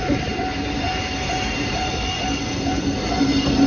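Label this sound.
freight train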